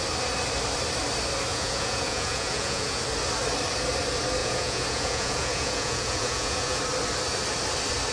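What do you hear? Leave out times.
Hand-held hair dryer running steadily: a continuous blowing hiss with a faint, even motor whine.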